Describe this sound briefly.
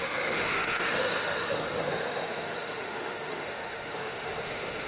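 Hornby Railroad Class 06 OO-gauge model shunter running on sectional track: a steady whirr of its small electric motor and rolling wheels.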